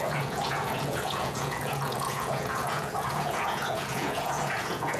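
Thin stream of tap water running steadily from a faucet into a porcelain bathroom sink, splashing near the drain, with a faint steady low hum underneath.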